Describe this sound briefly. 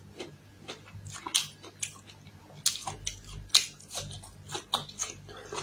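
A person eating close to the microphone: irregular chewing, biting and wet mouth clicks.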